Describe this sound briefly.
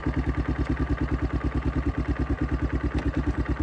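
Quad bike engine started.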